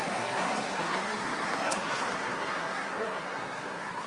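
Road traffic on a multi-lane street: a steady wash of tyre and engine noise from passing cars that slowly eases off toward the end.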